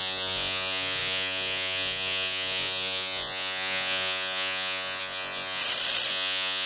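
Tumbling polishing machine ('pipoqueira') running with a load of wooden balls being polished inside, a steady, even hiss-like noise.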